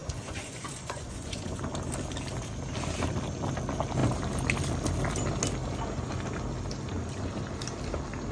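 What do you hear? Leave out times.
Duck hotpot broth boiling steadily in its pot, a soft continuous bubbling.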